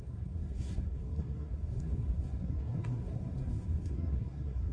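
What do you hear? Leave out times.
Vande Bharat Express electric multiple unit running, a steady low rumble.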